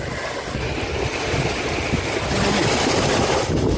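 Sea surf washing onto a sandy beach, with wind on the microphone. The wash swells louder a little past halfway through, then eases.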